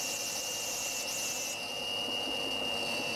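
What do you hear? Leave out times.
Handheld electric mixer running steadily on low speed, its beaters working a thick batter in a stainless steel bowl as flour and milk powder are mixed in, with a steady high whine over the motor hum.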